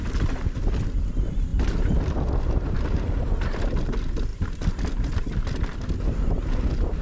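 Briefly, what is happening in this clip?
Wind buffeting the microphone on a mountain bike descending a bike-park trail, with constant rattling and knocking from the bike and its tyres over rough ground.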